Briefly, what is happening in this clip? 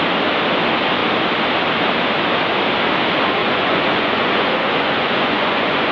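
Man-made indoor waterfall: one tall cascade and several smaller streams pour down a plant-covered artificial mountain onto the pool and paving below, making a steady, even rush of falling water.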